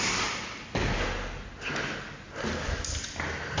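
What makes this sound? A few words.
footsteps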